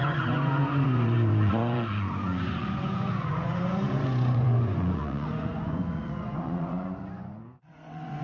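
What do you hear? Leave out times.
Ford Sierra rally car's engine revving hard under load, its pitch climbing and dropping again and again with gear changes and lifts as it drives up and past.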